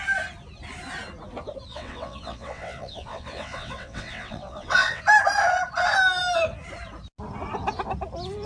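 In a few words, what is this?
rooster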